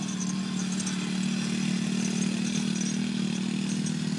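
Small youth ATV engine running with a steady drone, a little louder through the middle.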